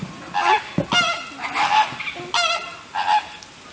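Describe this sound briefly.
A flock of flamingos calling.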